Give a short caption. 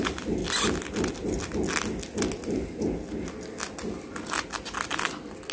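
Young white rats gnawing at a cracker biscuit held in the fingers.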